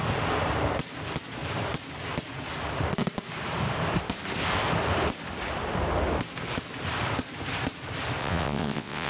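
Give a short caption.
Daytime fireworks barrage.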